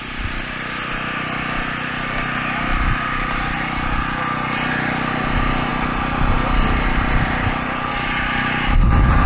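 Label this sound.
engine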